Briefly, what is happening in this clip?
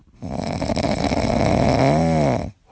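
A sleeping cat snoring loudly in slow cycles.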